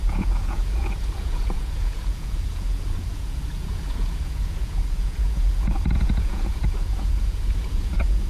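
Wind rumbling on the microphone and water splashing along the hull of a small sailing boat under way, with a brief cluster of louder slaps or knocks about five and a half seconds in.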